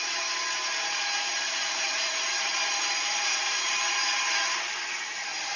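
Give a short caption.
Portable band sawmill running, its band blade sawing lengthwise through a squared log with a steady whine over the cutting noise.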